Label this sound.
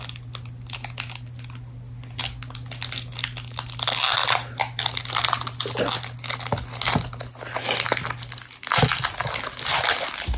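foil wrapper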